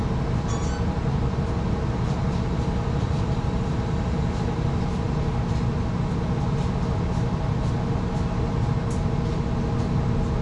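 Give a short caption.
City bus running, heard from on board: a steady rumble of engine and road noise.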